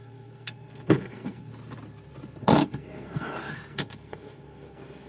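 Low, steady engine hum of an off-road vehicle crawling over a rocky trail, broken by a few sharp knocks and creaks. The loudest clatter comes about two and a half seconds in.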